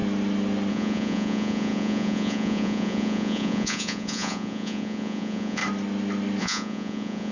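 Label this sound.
clamp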